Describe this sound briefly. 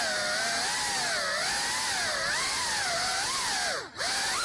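GEPRC Cinelog 35 cinewhoop's brushless motors and ducted propellers whining, the pitch rising and falling constantly with the throttle.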